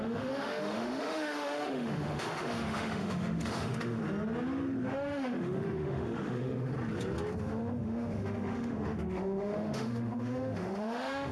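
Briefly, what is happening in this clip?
Car engines revving hard, their pitch rising and falling over and over and overlapping, loudest the 1997 Subaru Impreza's flat-four, heard from inside its cabin.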